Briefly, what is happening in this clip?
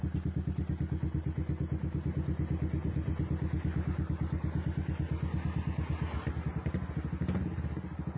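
Royal Enfield Meteor 350's single-cylinder engine running steadily through a newly fitted exhaust pipe, heard close to the exhaust outlet. A low, even firing beat throughout.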